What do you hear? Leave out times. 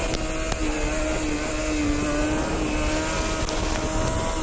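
Dirt bike engine running at a steady cruising speed, heard from the rider's seat, its pitch holding nearly level with a few slight dips as the throttle eases. Wind noise rushes over the microphone underneath.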